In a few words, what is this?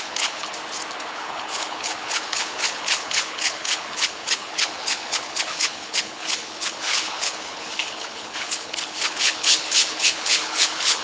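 spray bottle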